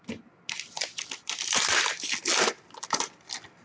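A trading card pack wrapper being torn open and crinkled: a run of short rips and rustles, loudest in the middle.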